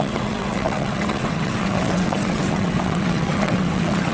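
Diesel engine of a UD Quester tanker truck running with a steady low drone.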